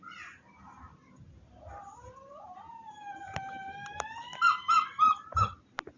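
Newborn baby monkey crying: wavering calls that rise into one long coo about three seconds in, then a quick run of about five short high squeaks. A few sharp clicks sound alongside.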